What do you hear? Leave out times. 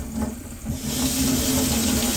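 Kitchen tap running into a stainless steel sink while dishes are rinsed by hand, with scattered light knocks and clinks of items against the sink and dish rack.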